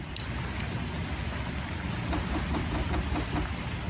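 Steady wind rumble on an outdoor microphone, with a few faint footsteps on wooden steps in the second half.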